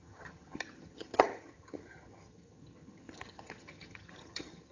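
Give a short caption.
Close-up eating: a person chewing mouthfuls of stir-fried pancit canton noodles with chicken, with scattered short clicks and taps of a fork on the plate.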